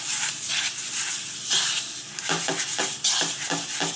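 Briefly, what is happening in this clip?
Bleach powder and developer being stirred together in a mixing bowl: a continuous scraping noise.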